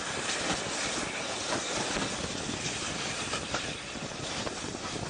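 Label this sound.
steam train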